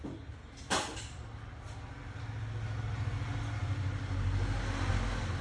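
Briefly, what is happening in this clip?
Two sharp clicks.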